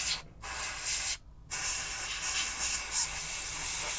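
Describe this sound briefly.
Gravity-feed airbrush spraying red paint in short bursts: a steady air hiss that breaks off briefly about a dozen times.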